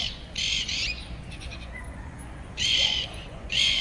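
Four short, high-pitched, raspy squeaks or calls in two pairs, the second pair about three seconds in.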